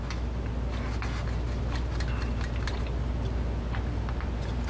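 Screwdriver turning the side-plate screws of a Garcia Mitchell 624 saltwater reel down tight, giving faint, irregular small clicks of metal on metal.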